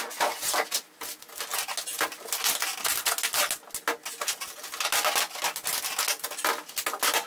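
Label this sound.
plastic sheet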